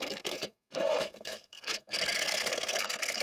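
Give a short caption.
A brush scrubbing and scraping rust and loose debris off the thin sheet metal inside a rusty toolbox, in runs of quick strokes broken by sudden gaps.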